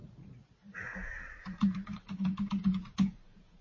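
Computer keyboard typing: a quick run of a dozen or so keystrokes lasting about a second and a half, with the last key struck hardest. The keystrokes enter a search term.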